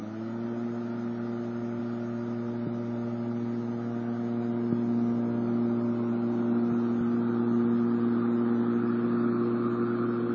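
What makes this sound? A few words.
electric lawn mower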